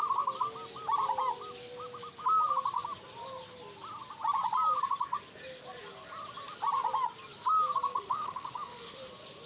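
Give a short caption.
Zebra dove (perkutut) singing.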